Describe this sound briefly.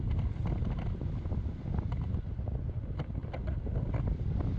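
Wind rushing over and buffeting the microphone of a pole-held action camera in paraglider flight: a loud, steady low rumble of airflow with frequent short crackles through it.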